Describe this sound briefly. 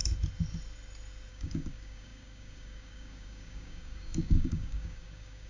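Typing on a computer keyboard in short runs of dull keystrokes.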